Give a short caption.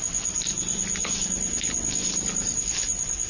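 Eating rice and chicken curry by hand: fingers mixing rice on a plate and chewing, heard as scattered soft clicks, over a steady high-pitched trill.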